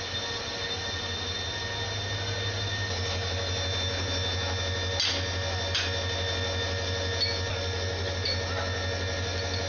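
Diesel locomotive engine idling with a steady low hum. About halfway through comes a sharp metallic clank, followed by a few lighter clinks, as the coupler and brake-hose fittings between the locomotive and a carriage are worked by hand.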